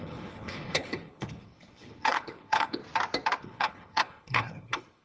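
Sharp metallic clicks and knocks, about a dozen at irregular intervals, from a bolted flange under an E30 BMW being rocked by hand. Its bolts have worked loose, the cause of the clunking noise heard while driving.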